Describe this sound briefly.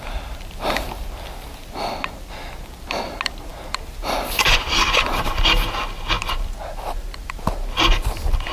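A person breathing hard in irregular puffs while climbing a steep path, with scattered clicks and scrapes from gear or footsteps.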